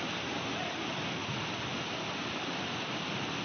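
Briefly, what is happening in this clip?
Torrent of muddy rainwater floodwater rushing and churning past: a steady, unbroken rush of water.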